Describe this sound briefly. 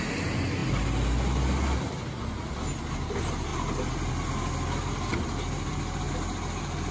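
Iveco Acco side-loader garbage truck idling at the kerb while its hydraulic arm lifts wheelie bins and tips them into the body. The engine revs up briefly, and there are a few sharp knocks of bins against the arm and body.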